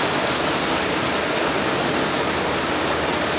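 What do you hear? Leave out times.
Steady rush of a thin stream of water falling from above and splashing, with a continuous high-pitched chirring over it.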